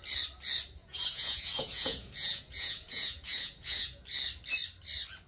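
A parrot squawking over and over, loud harsh high calls about three to four a second.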